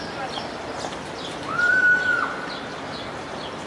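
Outdoor ambience of small birds chirping in short high notes, with children's voices in the background; about two seconds in, a single drawn-out high call rises, holds and drops away.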